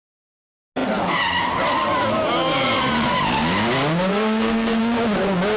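Silence for about the first second, then a rally car engine cuts in loud, its revs dropping and climbing again several times as the car brakes and accelerates through a bend.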